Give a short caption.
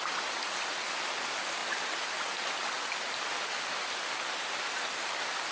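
Heavy rain falling steadily: a dense, even hiss of rain with occasional sharper drop hits standing out.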